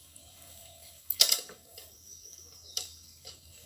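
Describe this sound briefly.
Birds chirping in short, repeated calls.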